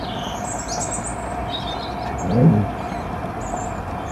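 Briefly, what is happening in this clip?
Gauge 0 model train running along garden track with a steady whine.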